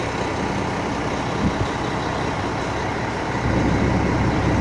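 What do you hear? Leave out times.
Hook-lift roll-off garbage truck running steadily as its hydraulic arm handles a steel dumpster, its diesel engine the main sound.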